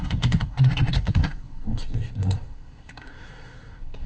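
Rapid typing on a computer keyboard, a quick run of key clicks over the first second and a half, then a few scattered keystrokes.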